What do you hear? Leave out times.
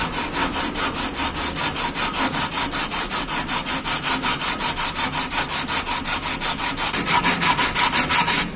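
Hand file rasping over the wooden handle scales of a full-tang karambit in quick, even back-and-forth strokes, shaping the wood flush with the steel.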